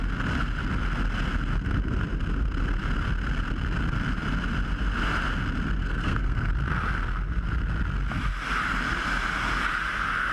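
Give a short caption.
Freefall wind rushing over a helmet camera's microphone.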